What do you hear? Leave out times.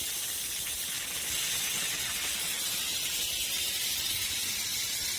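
Steady hiss of high-pressure steam jetting from the two spray guns of a STEAMJET FX1-E double-hose steam car-wash machine.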